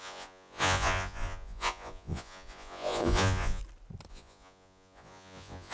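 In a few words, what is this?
bow saw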